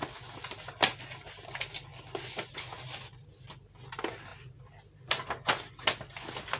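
Plastic cellophane craft-supply packaging being handled: an irregular scatter of short crinkles and clicks, over a steady low hum.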